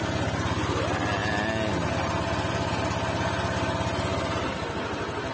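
Honda Click 125i scooter's single-cylinder engine running on test after a torque drive needle bearing replacement, revved up and back down about half a second in, then running evenly and easing off a little near the end. No abnormal drive noise: the new bearing has cured the earlier noise.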